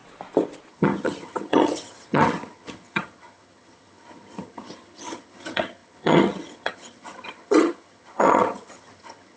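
Wooden rolling pin rolling out a thin sheet of dough on a wooden tabletop: irregular rolling strokes and knocks, the two loudest sharp knocks coming about two-thirds of the way through and near the end.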